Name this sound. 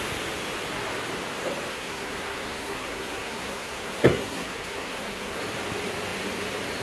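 air noise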